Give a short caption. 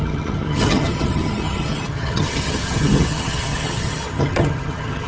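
Mercedes-Benz eCitaro city bus passenger door working.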